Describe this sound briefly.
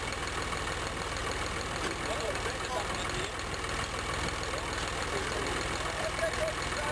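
Voices of a crowd of onlookers talking and calling out over the steady idle of a tractor engine.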